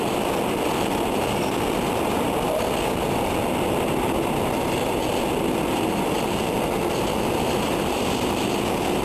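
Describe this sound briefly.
Freight train wagons rolling steadily past on steel wheels and rails, a continuous loud running noise with no breaks.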